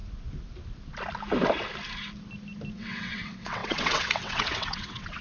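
Hooked Suwannee bass splashing at the water's surface as it is reeled in beside a kayak: two short bursts of splashing, about a second in and again around three and a half seconds in.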